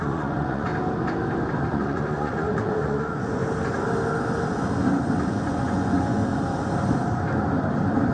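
Hanshin 5500-series electric train running along the line, heard from inside just behind the cab: a steady rumble of wheels and running gear, with faint whining tones that slowly glide in pitch.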